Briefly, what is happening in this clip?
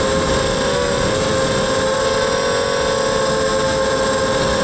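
FPV quadcopter on a ZMR frame, its brushless motors and propellers whining steadily in flight, heard from the onboard camera with a rush of wind noise.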